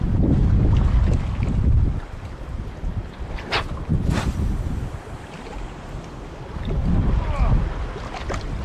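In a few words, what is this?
wind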